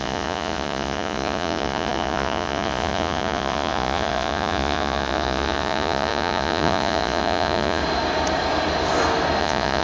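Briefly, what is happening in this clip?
A Freightliner Class 66 diesel locomotive with a two-stroke V12 engine, approaching slowly at the head of a container train. Its running grows steadily louder, with a high whine that rises slowly in pitch.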